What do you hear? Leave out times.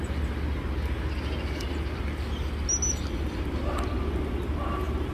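Outdoor park ambience: a steady low rumble with a few faint, short bird calls scattered through it.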